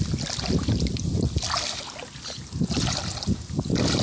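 Water splashing and sloshing as a person wades through shallow paddy water, in uneven strokes, with wind rumbling on the microphone.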